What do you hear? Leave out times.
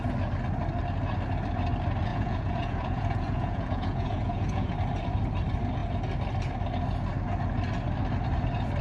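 Engine of a truck-mounted water-well drilling rig running steadily, with a few faint clicks.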